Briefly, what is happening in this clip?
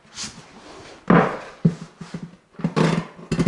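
A few wooden knocks as a pine board is handled and set on the saw bench.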